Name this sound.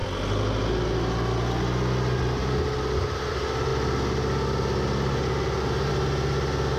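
tractor engine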